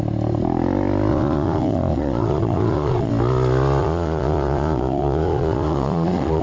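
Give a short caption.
Honda CRF150F single-cylinder four-stroke dirt bike with its stock exhaust baffle removed, pulling away and ridden hard. The engine pitch climbs and drops again and again with the throttle.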